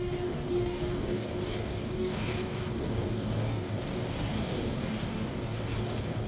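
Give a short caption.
Empty coal hopper cars rolling past on a curve, their wheels rumbling on the rail with a steady flange squeal.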